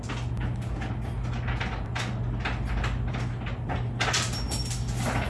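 Irregular rustling and light scratching from a kitten moving about on a blanket in a wire cage, a little louder a few seconds in, over a steady low hum.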